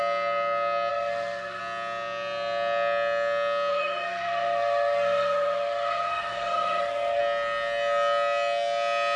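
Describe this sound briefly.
Federal Signal Thunderbolt 1000T rotating outdoor warning siren sounding its steady full-alert tone. It is a held chord of a few pitches that swells and fades as the horn turns.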